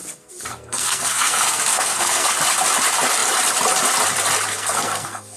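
Water poured from a plastic jerrycan into a plastic basin: a steady splashing gush lasting about four seconds. It fades out and is followed by a couple of dull thuds.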